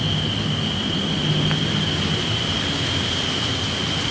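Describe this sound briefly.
Night insects, crickets or katydids, calling in a steady, unbroken high-pitched chorus.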